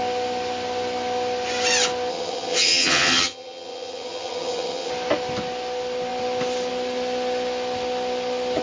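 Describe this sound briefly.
Cordless drill-driver driving screws into a 2x4 wooden frame.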